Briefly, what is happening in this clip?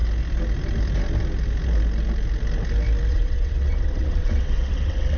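Four-wheel-drive vehicle driving along, its engine and road noise a steady low rumble.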